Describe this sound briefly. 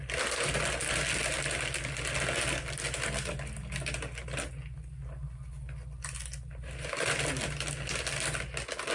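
A crinkly Doritos chip bag rustling and crackling in irregular bouts as hands rummage inside it for chips.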